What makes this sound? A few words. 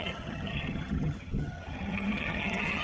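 RC truck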